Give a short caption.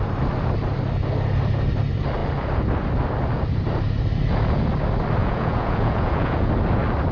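Motorcycle engine running under way, with heavy wind rush on the microphone.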